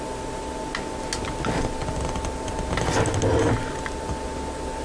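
A few light clicks and a short rustling clatter of handling, a hand moving a test lead over a circuit board inside an opened instrument, over a faint steady tone.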